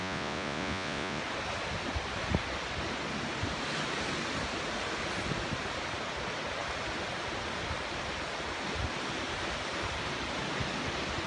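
Wind on the microphone: a steady rushing hiss, with heavier low buffeting near the end.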